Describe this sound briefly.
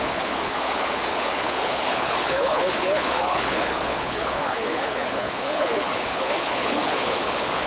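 Ocean surf washing onto the beach.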